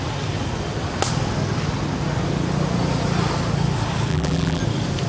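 Steady low rumble of an engine running, with one sharp click about a second in.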